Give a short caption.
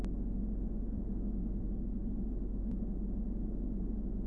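Steady low rumble of the parked chase vehicle's engine idling, heard from inside the cab, with a few faint clicks.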